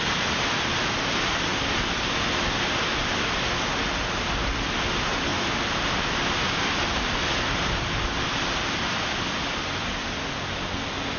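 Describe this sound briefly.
Steady rushing of white water from river rapids and a waterfall, an even unbroken noise.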